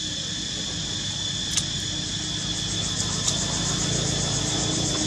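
Steady, shrill chorus of insects, with a low hum growing louder in the second half and a sharp click about one and a half seconds in.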